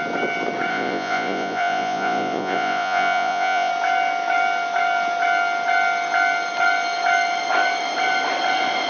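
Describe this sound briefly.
Japanese level-crossing warning bell ringing in an even, pulsing rhythm.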